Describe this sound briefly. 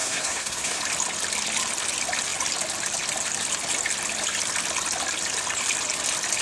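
Small solar-powered garden fountain: water spilling over a rock ledge and trickling into a pond, a steady splashing trickle.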